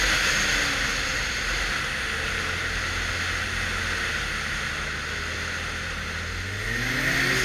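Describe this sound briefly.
A 2013 Arctic Cat XF 1100 Turbo snowmobile's turbocharged engine riding along a trail.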